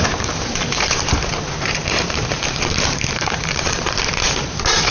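A small plastic baggie crinkling and tearing as it is worked off the end of a wire, in faint scattered crackles with a few sharper ones in the second half.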